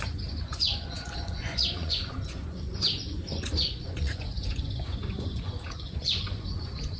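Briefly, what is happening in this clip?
Small birds chirping repeatedly in short high calls, with a few sharp clicks, likely a metal spoon against a ceramic plate, over low background noise.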